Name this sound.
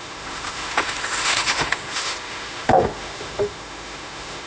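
wooden poles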